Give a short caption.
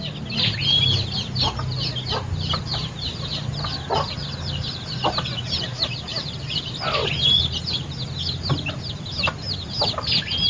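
A brood of young chicks peeping constantly, many short falling peeps overlapping, while their mother hen clucks among them.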